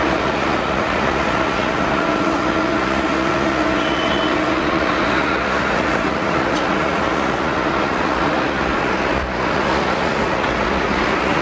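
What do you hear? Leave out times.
Boeing 777-200's twin turbofan engines at taxi power: a steady hum with several held tones over a broad rush.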